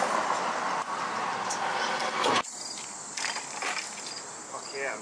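Steady noise of road traffic that ends with a sharp click about two and a half seconds in, followed by quieter outdoor ambience with a thin, steady high insect drone.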